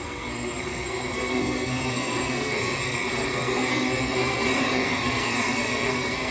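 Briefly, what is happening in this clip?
Electric suburban passenger train running past close by.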